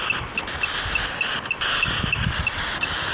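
A high-pitched pip repeating evenly about three times a second over a steady hiss, with a few low bumps in the middle.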